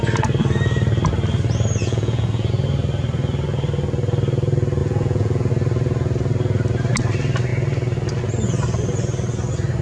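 A steady low engine hum, like a motor idling, with a few sharp clicks, the loudest about seven seconds in, and short high chirps about one and a half seconds in and again near the end.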